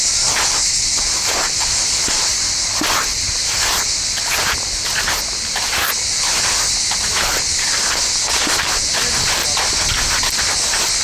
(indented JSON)
{
  "title": "Ulupınar Mahallesi, Çıralı Yolu, Kemer/Antalya, Turkey - Walking to the shore",
  "date": "2017-07-25 17:20:00",
  "description": "walking to the sea shore in the afternoon, sounds of waves, stones and people",
  "latitude": "36.40",
  "longitude": "30.48",
  "altitude": "6",
  "timezone": "Europe/Istanbul"
}